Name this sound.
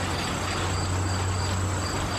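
insect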